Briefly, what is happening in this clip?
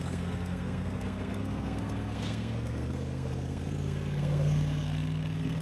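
Freight train passing below.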